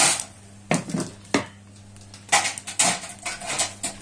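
Several short knocks and rattles of objects being handled on a wooden tabletop, over a steady low hum.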